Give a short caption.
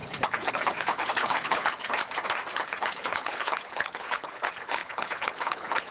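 An audience applauding. A lone clap comes first.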